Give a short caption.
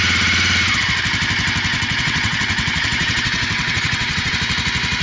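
1985 Honda XL600R's single-cylinder four-stroke engine idling after a cold start.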